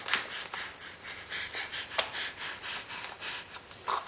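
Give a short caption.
A baby crawling on a hardwood floor: irregular soft taps and slaps of hands on the wood, with the baby's breathing close to the microphone.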